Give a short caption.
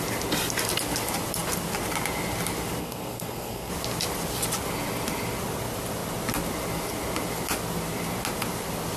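Irregular small clicks and taps of a precision screwdriver and small tools on the tiny screws and metal frame of an iPhone 5 as the screws holding its logic board are taken out.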